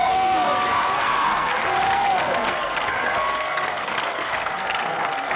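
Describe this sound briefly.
A large crowd of spectators cheering and shouting, with many voices calling at once.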